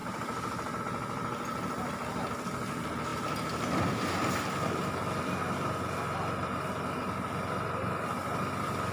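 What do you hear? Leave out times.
An engine running steadily with a constant high whine, mixed with scattered voices.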